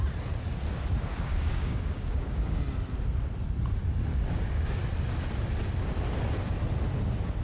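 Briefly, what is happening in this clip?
Sea waves breaking and washing against a rocky cliff base.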